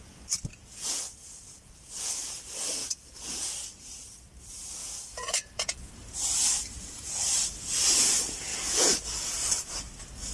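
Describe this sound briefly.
Camping cookware being handled: rustling swishes and sharp clicks as a small gas stove and aluminium pot are set up, with brief metallic clinks.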